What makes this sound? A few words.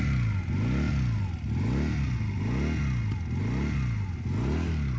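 motorcycle engine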